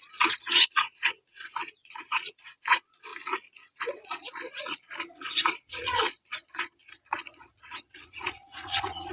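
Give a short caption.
Hand milking of a Kankrej cow: quick, irregular squirts of milk hitting a steel bucket.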